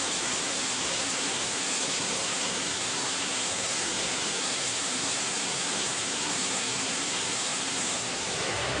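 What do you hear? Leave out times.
Steady rush of water from a mountain waterfall, a dense even hiss with no break.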